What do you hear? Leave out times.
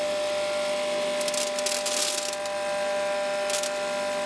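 A 5 HP electric grinding mill (atta chakki / spice grinder) running with a steady whine while dried maize is crushed into coarse daliya.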